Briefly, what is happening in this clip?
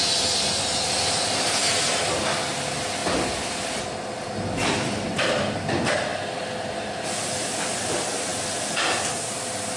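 Toilet paper rewinding machine running with a steady mechanical hum and a few knocks.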